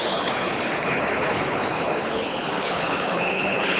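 Table tennis play in a sports hall: celluloid-type ping-pong balls clicking off tables and bats, with a few short high-pitched pings and a constant murmur of hall noise and voices.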